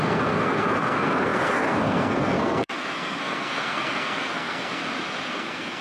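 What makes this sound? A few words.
ocean waves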